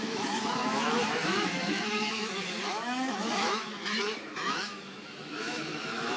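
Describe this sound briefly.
Several small two-stroke youth motocross bikes revving hard as they pass, their engine notes repeatedly rising and falling with throttle and gear changes and overlapping one another.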